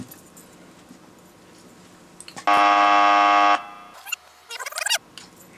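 A game-show style wrong-answer buzzer sounds once, about halfway in: a loud, steady buzz lasting about a second that signals 'wrong'.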